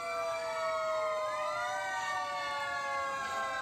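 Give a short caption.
Several fire engine sirens wailing at once, overlapping and out of step.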